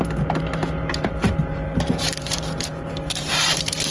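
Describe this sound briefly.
Plastic candy wrappers of Nerds Rope packs crinkling and tapping against a wooden shelf as they are set down by hand.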